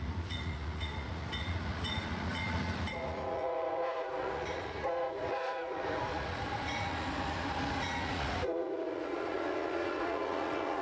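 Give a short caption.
Diesel freight locomotives sounding multi-chime air horns in a series of blasts at a grade crossing, over the low engine rumble and wheel clatter of the train.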